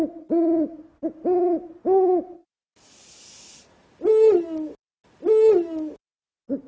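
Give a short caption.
Owl hooting.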